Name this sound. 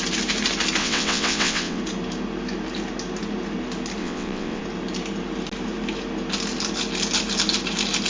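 plastic packet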